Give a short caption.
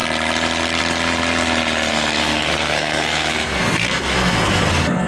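Small vintage farm tractor's engine running steadily under heavy load as it drags a weight-transfer pulling sled, its pitch drifting slowly during the pull.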